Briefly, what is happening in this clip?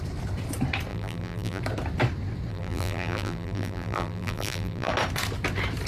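Scattered light clicks and knocks of cups, utensils and packaging being handled.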